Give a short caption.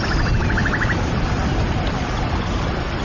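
Seabirds calling: short harsh squawks and rapid rattling trills.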